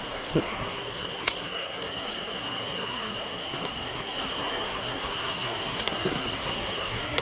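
Shallow mountain stream running over stones, a steady rush of water with a faint high steady tone underneath. A couple of short sharp clicks come about half a second and one and a half seconds in.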